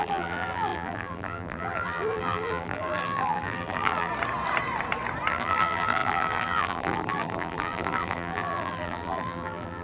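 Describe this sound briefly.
Scattered shouts and calls from players and spectators at a girls' high school soccer game, many short cries overlapping with no running commentary.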